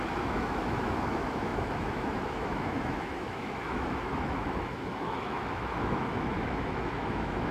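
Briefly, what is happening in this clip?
Approaching train running along the track, a steady rumble that grows slightly louder.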